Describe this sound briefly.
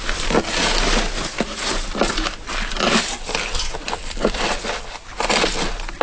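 Longline hooks being baited by hand: a busy run of irregular clicks, rustles and tearing sounds from the bait and hooks, over a low steady hum.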